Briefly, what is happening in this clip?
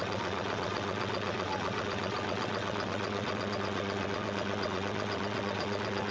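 Modified Ford 5000 pulling tractor's engine idling steadily.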